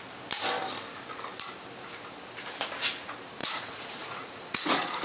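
Two Beyblade Metal Fusion spinning tops, Gravity Destroyer and Dark Wolf, clashing their metal wheels: four sharp metallic clinks, each with a brief high ring.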